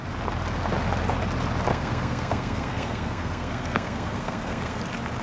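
Sedan creeping along at walking pace: a steady low engine hum, with tyres crackling faintly over road grit in scattered small ticks. There is a sharp click right at the start.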